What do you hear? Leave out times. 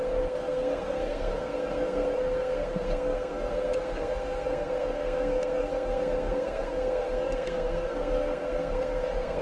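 Steady electric machine hum with a strong held tone and several fainter ones above it, unchanging throughout. A few faint, light metal clicks sound over it as a hex key works cap screws.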